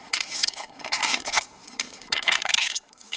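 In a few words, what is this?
metal parts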